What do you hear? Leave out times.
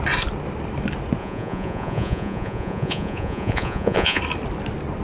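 Close-up eating sounds: chewing and mouth noises while eating durian pengat, with spoon and fork scraping and clicking on a plate.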